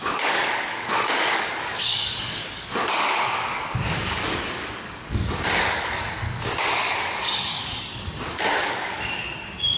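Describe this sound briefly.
Squash rally.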